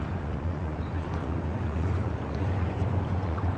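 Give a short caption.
Boat engine droning steadily, with water rush and wind noise on the microphone.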